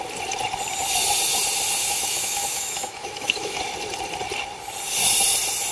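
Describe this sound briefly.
Scuba diver's regulator breathing underwater, heard from the camera's position.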